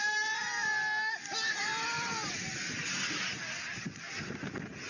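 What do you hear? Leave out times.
Hurricane wind and rain rushing over a phone microphone, a loud steady noise.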